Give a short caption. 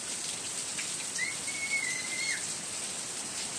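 Heavy rain falling steadily on a lawn, puddles and a porch, an even hiss. A few short high-pitched calls rise above it.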